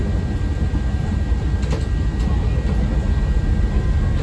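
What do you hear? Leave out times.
A CTA 5000-series rapid transit car running at speed, heard from inside the car: a steady low rumble of wheels on rail, with a faint steady high tone above it.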